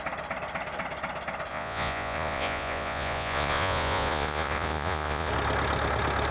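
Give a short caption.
Ford farm tractor's engine running under load while it pulls a loaded trailer over soft ground on a slope.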